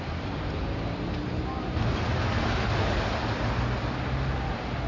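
Road traffic passing close by: a steady rush of engine and tyre noise from cars and a pickup truck driving past, growing louder about two seconds in.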